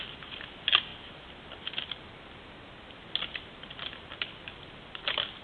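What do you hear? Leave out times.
Whitetail buck antlers clicking and clattering together as two bucks spar: faint, irregular runs of sharp clacks.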